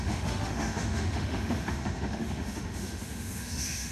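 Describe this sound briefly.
Loaded coal train cars rolling past.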